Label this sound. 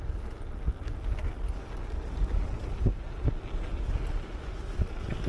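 wind noise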